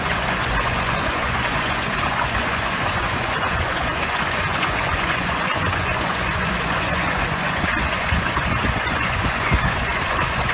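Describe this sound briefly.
A garden fountain's water jet runs steadily, gushing from a spout and splashing into a pond with an even, unbroken rush.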